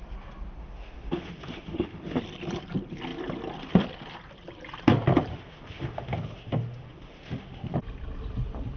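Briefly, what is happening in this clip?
Tap water running into a bowl in a steel sink while carrots and potatoes are scrubbed by hand in it, with splashing and knocks of the vegetables against the bowl.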